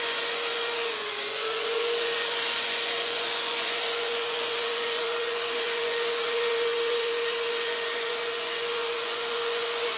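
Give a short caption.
Electric hand mixer running steadily with a whine as its beaters whisk gravy in a pot.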